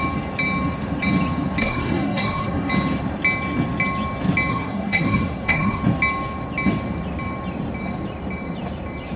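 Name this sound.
locomotive bell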